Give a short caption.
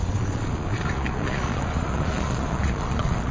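Dry stalks and leaves crackling and potting soil crumbling as a dead Jerusalem artichoke plant is pulled by its root ball out of a clay flower pot. The crackle and rustle go on without a break over a steady low rumble.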